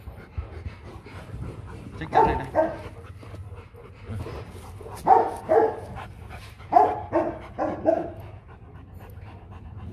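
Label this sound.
dog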